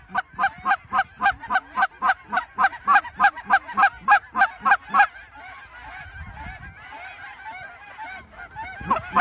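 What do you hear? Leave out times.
Geese honking overhead in quick, evenly repeated calls.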